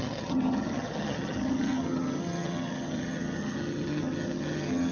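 2024 KTM 125 SX two-stroke dirt bike engine running under throttle, its pitch wavering and rising near the end.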